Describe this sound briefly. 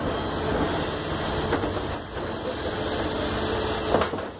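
Faun Rotopress garbage truck running, its engine and continuously spinning drum making a steady, loud mechanical hum with a high whine, with people talking over it. The sound cuts off abruptly a few times.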